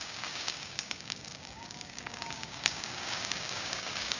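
Pile of dry weeds and leaves burning, crackling with many sharp pops over a steady hiss, along with the rustle of dry leaves being thrown onto it.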